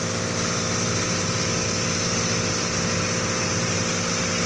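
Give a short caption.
Outrigger boat's engine running steadily under way, with a constant hiss of water and spray rushing past the hull.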